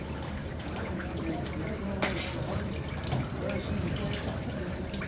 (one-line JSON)
{"title": "Sidi Ifni, Port, Fishing Port 2", "date": "2006-09-07 10:02:00", "description": "Africa, Morocco, Sidi Ifni, boat, port", "latitude": "29.36", "longitude": "-10.19", "timezone": "Africa/Casablanca"}